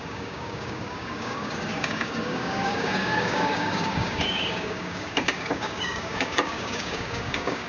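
Steady street traffic noise, with a few sharp clicks of a knife against a ceramic plate as a tomato is sliced.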